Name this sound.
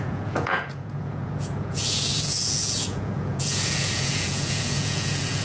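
tyre deflating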